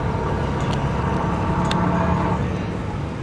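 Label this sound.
engine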